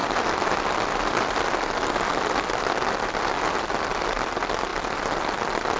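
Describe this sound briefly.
Steady rain falling: an even, dense patter of many small drops.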